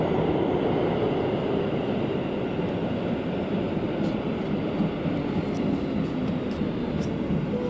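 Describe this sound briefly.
Keikyu 1500 series electric train running through an underground station, heard from inside the front car: a steady rumble of wheels on rail that slowly eases as the train slows at the platform.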